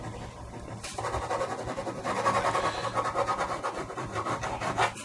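Black ballpoint pen scratching across paper in rapid back-and-forth hatching strokes, starting about half a second in and stopping about four and a half seconds in.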